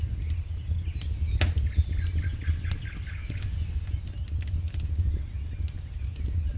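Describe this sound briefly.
Wood campfire crackling, with irregular sharp pops over a low steady rumble.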